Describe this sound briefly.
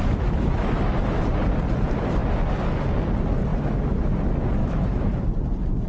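Continuous rumble of an atomic bomb blast, the documentary soundtrack's explosion sound for the Nagasaki mushroom cloud.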